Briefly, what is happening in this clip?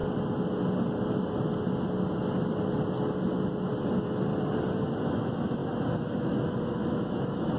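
Cabin noise inside a Boeing 737-700 on approach: the steady rush of airflow with the hum of its CFM56-7 turbofan engines.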